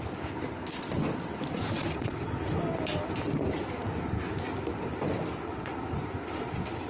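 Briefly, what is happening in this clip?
Cardboard shipping box being opened by hand.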